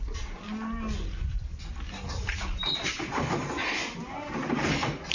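Goats calling from a truck crate as they are unloaded, with a short, low bleat about half a second in and more bleats later.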